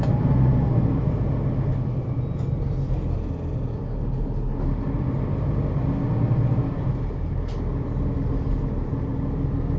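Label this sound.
bus engine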